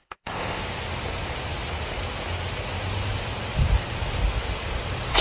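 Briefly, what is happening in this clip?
Lawn sprinkler spraying water in a steady hiss.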